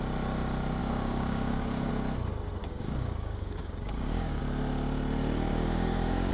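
Motorcycle engine running under way on the road. Its note falls away about two and a half seconds in, then comes back and climbs steadily as the bike accelerates.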